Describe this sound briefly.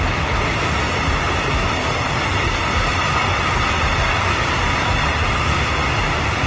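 Freight train of hopper wagons hauled by a Raildox locomotive passing close by.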